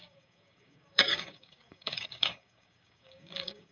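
Ladle stirring chicken curry in a steel kadai: a few short scrapes and knocks against the pan, separated by quiet gaps.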